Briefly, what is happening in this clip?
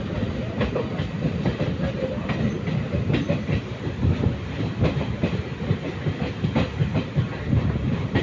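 Passenger train coaches running along the track, heard from an open coach window: a steady rumble with frequent clicks of the wheels over rail joints.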